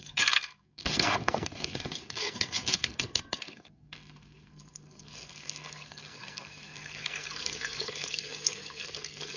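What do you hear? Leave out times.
Crinkly rustling and tearing of packaging, with several sharp clattering knocks as dried herb pieces go into a cooking pot.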